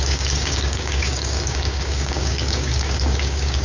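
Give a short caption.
Vegetable pakoras deep-frying in hot oil in a pan, a steady crackling sizzle, with a wooden spatula now and then scraping and turning them.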